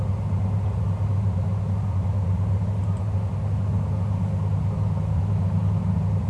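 Steady low hum with a faint hiss underneath: the background noise of the room and microphone, with no events standing out.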